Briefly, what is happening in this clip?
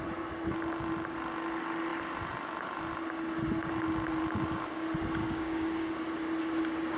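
Airbus A321's IAE V2500 turbofan engines running at low taxi thrust as the jet lines up on the runway: a steady engine hum with one held tone. Wind buffets the microphone with uneven low rumbles.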